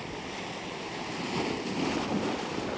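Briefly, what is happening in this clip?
Sea surf breaking and washing over rocks.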